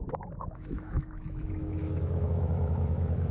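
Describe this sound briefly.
A fishing boat's engine running steadily with a hiss of wind and water.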